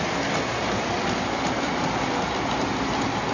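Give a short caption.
Electric model trains running on a three-rail layout.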